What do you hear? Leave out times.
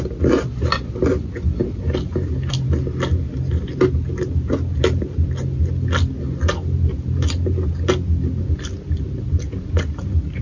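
A person chewing a mouthful of wood-fired sourdough pizza, with irregular soft crunches and mouth clicks. A faint steady low hum runs underneath.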